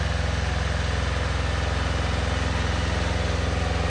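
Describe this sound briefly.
Small tractor engine running steadily at low revs, with a deep, even hum, as it pulls a float past close by.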